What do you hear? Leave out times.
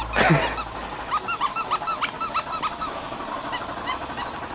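A small rubber pig squeeze toy squeaking.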